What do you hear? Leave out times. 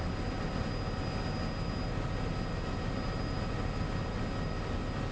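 Helicopter in level flight heard from inside the cabin: a loud, steady drone of engine and rotor, with a few faint steady whining tones above it.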